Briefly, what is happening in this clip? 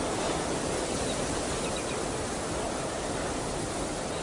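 Steady rushing open-air ambience over a field.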